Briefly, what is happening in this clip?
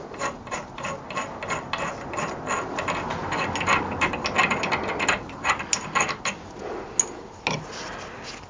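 Threaded spindle of an old steam waggon valve being turned in its worn cast-iron body, metal grating on metal in quick repeated strokes.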